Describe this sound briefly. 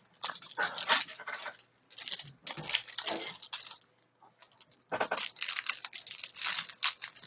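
Plastic wrap and cardboard of a 2020 Panini Playbook football-card hanger box being torn and crinkled open by hand, in repeated spells of crackling and rustling.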